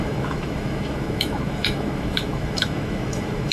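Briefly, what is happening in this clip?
Sounds of drinking from a glass of juice with ice.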